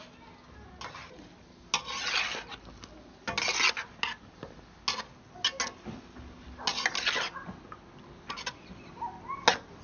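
Metal spatula scraping and clanking against a steel wok in irregular strokes as cauliflower, carrot and meat are stir-fried, with the food sizzling underneath.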